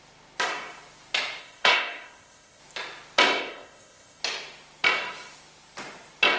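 Knocking against a wall: an irregular series of about nine sharp knocks, some louder than others, each with a brief pitched ring that dies away.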